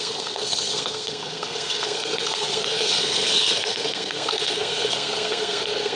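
Scattered small crackles of dry leaf litter stirred by monkeys moving on the forest floor, over a steady, faint background hiss.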